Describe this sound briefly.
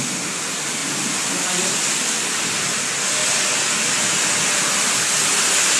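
A steady hiss of background noise with faint, indistinct voices talking in the room.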